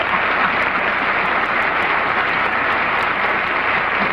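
Studio audience applauding steadily, greeting the panel's correct guess.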